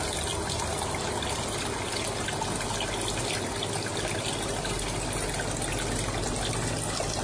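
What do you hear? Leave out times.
Water running and trickling steadily, splashing into shallow water in a plastic basket.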